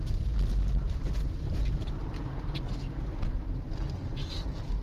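Car driving on a rough road, heard from inside the cabin: a steady low rumble of engine and tyre noise with scattered small knocks and rattles.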